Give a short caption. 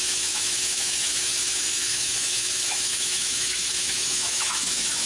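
Steady sizzle of chicken breast pan-searing in hot oil, with a kitchen tap running into a stainless steel sink as hands are washed under it.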